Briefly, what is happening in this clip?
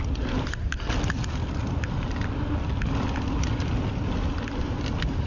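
Mountain bike descending a dirt trail: wind buffeting the microphone and tyres rumbling over the ground, with frequent sharp clicks and rattles from the bike over bumps.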